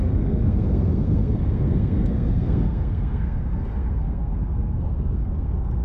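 A loud, steady low rumble that eases slightly over the first few seconds and then holds even.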